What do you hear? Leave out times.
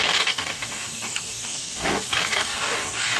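Steel floor jack rolled across a paved driveway.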